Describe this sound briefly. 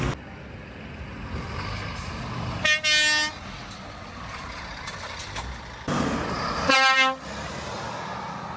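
Heavy trucks driving off with their diesel engines running, and three short truck horn toots.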